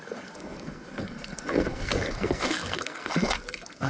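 Light water splashing and scattered small knocks around a small aluminum boat as a submerged tree branch is hauled up by hand. The knocks start about half a second in and come irregularly.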